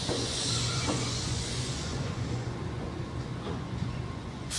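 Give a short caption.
Tobu Noda Line electric commuter train moving slowly and coming to a stop.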